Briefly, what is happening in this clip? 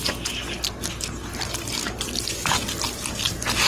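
A hand kneading and squeezing a moist minced-milkfish filling for otak-otak in a bowl: faint, irregular soft clicks and rustles from the mixture being worked.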